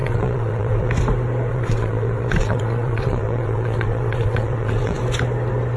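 Irregular faint clicks and scrapes of a sheet of paper being handled close to a phone microphone, over a steady low hum.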